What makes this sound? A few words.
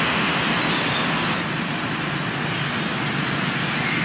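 ambient noise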